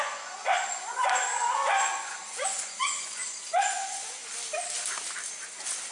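Dogs barking and yelping in short, high calls, one every second or so, growing fainter toward the end.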